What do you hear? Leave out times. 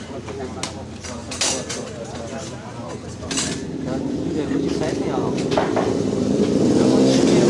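Metal tyre levers clinking and knocking against the spoked rim of an enduro wheel while a knobby tyre is levered off, many sharp clicks scattered throughout, over a background of voices.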